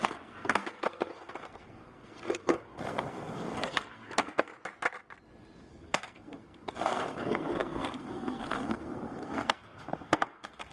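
Skateboard on asphalt during heelflip attempts: wheels rolling in spells, broken again and again by sharp pops of the tail and clacks of the board slapping down on the road.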